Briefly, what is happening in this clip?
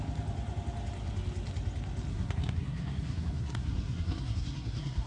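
Vehicle engine running at low revs with a steady low throb.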